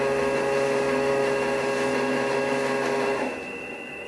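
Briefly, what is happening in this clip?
LEGO Technic electric motors whining as they drive the submarine's propellers.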